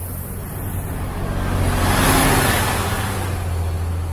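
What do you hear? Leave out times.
A New Flyer D40LF transit bus with a Cummins ISL9 diesel engine pulling away from a stop and accelerating past.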